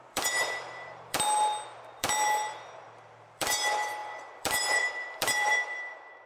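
Six shots from a CZ 75 SP-01 9mm pistol, roughly a second apart with a slightly longer pause after the third. Each shot is followed by the bright ring of a steel plate target being hit, and the last ring fades out about a second after the final shot.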